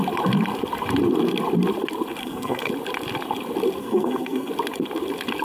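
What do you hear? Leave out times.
Muffled underwater water noise picked up through a camera housing.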